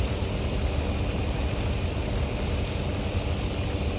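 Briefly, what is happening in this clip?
A helicopter's engine and main rotor running in steady cruise flight, heard from aboard: a loud, even low drone with a steady pitched hum on top.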